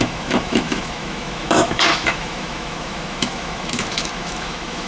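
Sharp little metal clicks and clinks of steel tweezers working at the tiny screws and metal cover of a Xiaomi Mi 9 SE smartphone's opened back. The clicks come singly and in small clusters, with the loudest pair about two seconds in.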